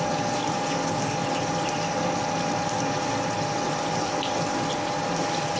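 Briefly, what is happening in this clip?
Ward 3A capstan lathe running steadily while a turret-held twist drill bores a deep hole in a bush under flood coolant, the coolant pouring and splashing over the drill and work. The machine gives a steady tone under the splash of the coolant.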